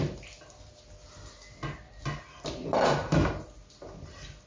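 Kitchen clatter as chopped food is tipped into a frying pan: a handful of short knocks and scrapes of a utensil against the pan, the loudest about three seconds in.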